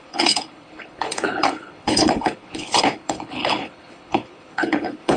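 Trading cards being handled: an uneven run of short clicks, taps and rustles with brief pauses between them.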